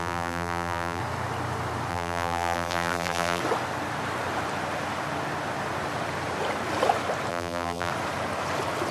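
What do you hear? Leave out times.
Steady wash of small waves on a sandy beach, with a low hum underneath.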